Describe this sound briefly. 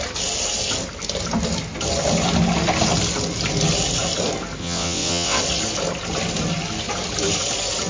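Kitchen tap running into a stainless-steel sink as a clear plastic fridge drawer is rinsed under the stream.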